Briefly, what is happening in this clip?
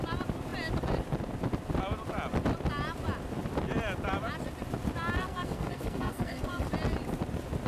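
A motorboat's engine running steadily at speed, with wind buffeting the microphone and the rush of water. Voices call out now and then over the noise.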